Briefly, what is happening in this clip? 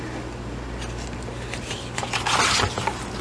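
A paper page of a large picture book being turned by hand. Soft handling rustles come first.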